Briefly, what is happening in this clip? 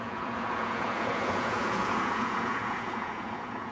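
A car driving past.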